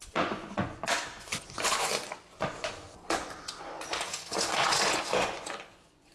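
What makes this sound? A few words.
ice cubes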